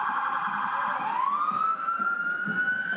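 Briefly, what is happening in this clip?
Emergency vehicle siren. It starts with a fast warbling yelp.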